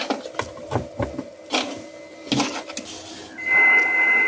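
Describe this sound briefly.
A few light knocks and clicks.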